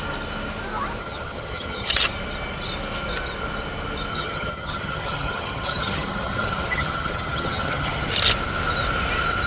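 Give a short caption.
Five Pacific National NR class diesel-electric locomotives (GE Cv40-9i) approaching, their engine sound swelling slowly from far off.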